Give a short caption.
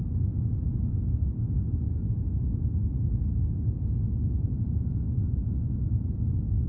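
Cabin noise of an Airbus A350-900 in its initial climb after takeoff. The Rolls-Royce Trent XWB engines at climb thrust and the rushing airflow make a steady deep rumble, with a faint high whine that fades and returns.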